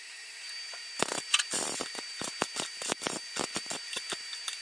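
MIG welder laying a string of short tack welds on thin car body sheet metal, a quick run of irregular crackling bursts starting about a second in, faint overall.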